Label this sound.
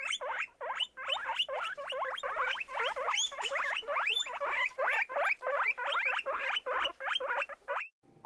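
guinea pig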